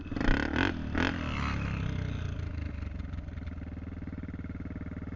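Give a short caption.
Dirt bike engine running under the rider, with several bursts of throttle in which the pitch climbs and falls again.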